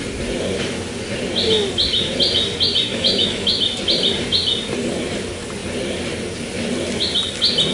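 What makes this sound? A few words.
bird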